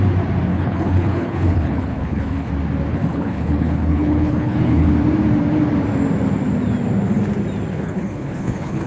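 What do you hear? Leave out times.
Outdoor street ambience with a steady traffic hum.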